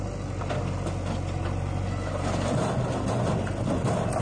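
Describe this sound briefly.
Heavy diesel engine running steadily at low speed.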